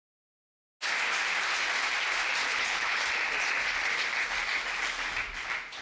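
Audience applauding in a hall: the clapping cuts in abruptly about half a second in and thins out near the end.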